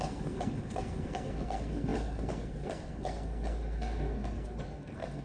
Brugge, België - Horses in the city
Wijngaardplein. Bruges can be visited by horse-drawn carriage. Horses walk tourists for a plump price. The city of Bruges is totally inseparable from the sound of hooves on the cobblestones. Streets in the city center are flooded with these journeys, a real horses ballet, immediately near the Beguinage.